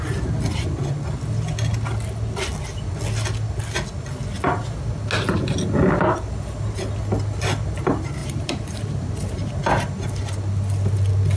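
Metal spoon spreading a garlic-butter paste over a slice of stale bread on a china plate: soft scraping, with several sharp clinks of the spoon against the plate, the loudest about five and a half and nine and a half seconds in, over a low steady hum.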